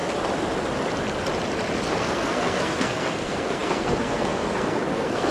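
Small waves washing up onto a sandy beach: a steady rush of surf.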